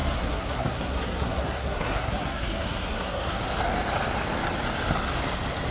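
Small radio-controlled rally car driving over a dirt track, its motor giving a faint whine that swells as it passes close about three to four seconds in. There is a sharp tick just after the start.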